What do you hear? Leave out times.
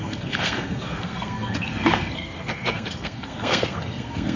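Chickens clucking, with a few sharp knocks and short high chirps scattered through.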